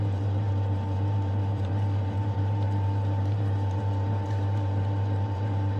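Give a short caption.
Commercial stainless-steel electric meat grinder running steadily while beef trimmings are pushed through its plate into mince, its motor giving a constant low hum.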